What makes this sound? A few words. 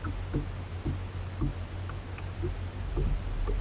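fishing reel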